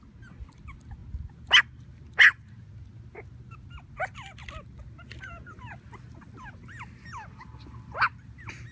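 Havanese puppies yipping and whining while play-fighting. Two sharp yips come about one and a half seconds in, then a run of short sliding whines and squeals, and one more loud yip near the end.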